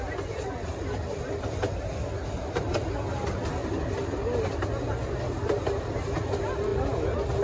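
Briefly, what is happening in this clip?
Miniature railway train running along the track, heard from its open carriage: a steady rumble of wheels on rails.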